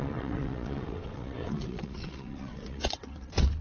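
A passing airplane makes a steady rushing drone. Near the end comes a sharp click, then a heavy thump as the Cadillac STS's door is shut.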